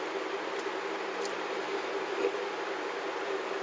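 Steady background hiss with a faint low hum: room tone, with a couple of faint ticks about a second in.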